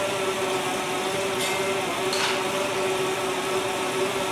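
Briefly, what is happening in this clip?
Freshly rebuilt 350 small-block Chevrolet V8 idling steadily on its first run after the rebuild.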